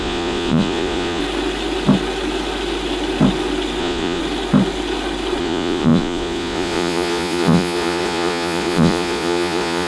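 Melisse Grand Crema automatic coffee machine frothing milk and delivering it into a cup: a steady mechanical hum and hiss with a short low pulse about every second and a third.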